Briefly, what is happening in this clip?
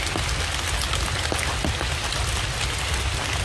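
Steady hiss of light rain falling and dripping on wet ground, broken by irregular sharp ticks.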